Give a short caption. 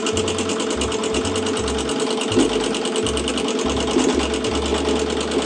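Home sewing machine running a tight straight stitch at a steady, rapid needle rate, free-motion outlining a monogram letter.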